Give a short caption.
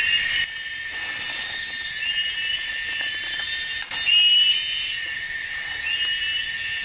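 Forest insect chorus.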